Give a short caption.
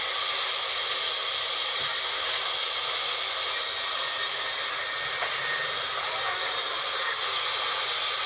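Sawmill band saw cutting lengthwise through a teak log, a loud, steady saw noise that runs on without a break.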